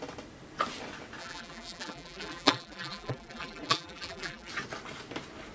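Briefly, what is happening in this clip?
Lenovo ThinkPad X230T's plastic palm rest being worked loose by hand: scattered plastic clicks and snaps as its side tabs are freed, with light rubbing of fingers on plastic.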